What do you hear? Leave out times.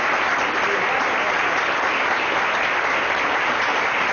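An audience applauding steadily, a dense continuous clapping.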